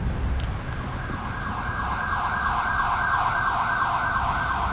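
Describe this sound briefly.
Emergency vehicle siren sounding with a fast, rapidly wavering pitch.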